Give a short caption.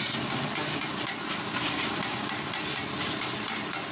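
Steel spatula scraping and pushing scrambled egg across a large flat griddle (tawa) into a steel bowl, with quick metal-on-metal scrapes and clinks over the sizzle of hot oil.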